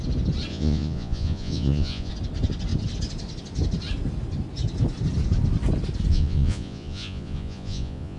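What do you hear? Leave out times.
Many small birds chirping in short, rapid calls throughout, over a steady low rumble.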